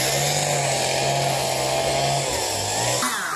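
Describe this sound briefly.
Chainsaw cutting into a wooden log as a sculpture is carved.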